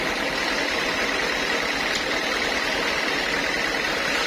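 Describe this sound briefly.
Homemade band sawmill running steadily.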